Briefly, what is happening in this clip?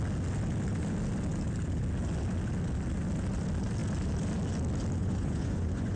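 Motorcycle engines running as a large group of motorcycles rides slowly together, a steady, very loud low rumble.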